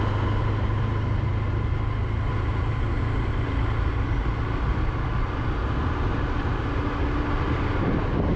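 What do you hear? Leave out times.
Motorcycle engine running while riding, under a steady rush of wind and road noise; the engine note holds steady.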